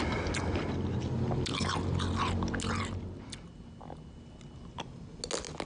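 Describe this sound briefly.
A person crunching and chewing a frozen ice pop.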